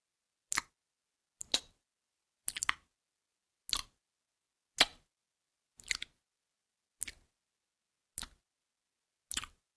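Land snail eating cucumber flesh, making short wet smacking clicks about once a second, with silence between them.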